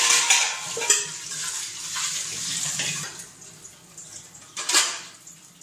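Stainless steel bowls and pans clanking against each other in a kitchen sink as they are washed, with a few sharp metal knocks. Water runs from the tap through the first half and then stops.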